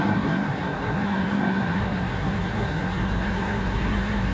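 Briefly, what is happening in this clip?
Hoover Exclusive Dirtsearcher 275-watt upright vacuum cleaner running, its motor giving a steady hum with a high whine while its beater brush sweeps rolled oats and tea leaves off the carpet.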